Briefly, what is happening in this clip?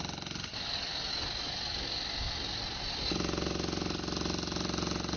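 Bosch GSH 11 E electric demolition hammer chiselling into concrete: a continuous rapid hammering.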